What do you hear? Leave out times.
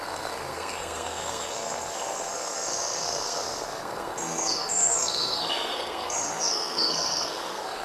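Outdoor ambience.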